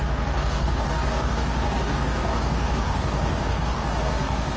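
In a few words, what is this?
motorcycle engine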